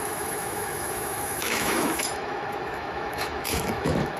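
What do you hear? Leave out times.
Steady hum of an electric cooktop heating a pan of oil, with a few sharp clicks and crinkles from a plastic tray of raw burger patties being handled.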